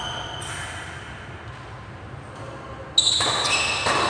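Badminton rackets striking the shuttlecock during a rally: a lighter hit right at the start and a louder one about three seconds in, each followed by a high ringing ping that echoes in the hall.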